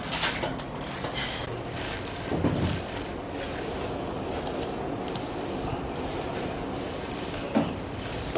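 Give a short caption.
Intermittent metal clanks and clicks from missile-handling gear.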